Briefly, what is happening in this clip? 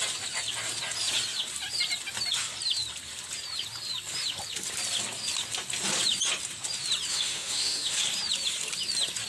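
Rabbits chewing and tugging at banana leaves.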